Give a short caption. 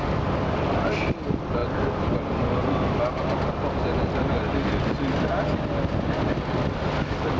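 Ferry's engine running at a steady cruise, a constant low drone with an even hiss of wind and water above it.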